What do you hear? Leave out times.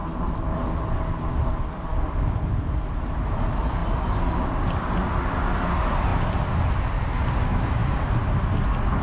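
Steady low rumble of road-vehicle noise.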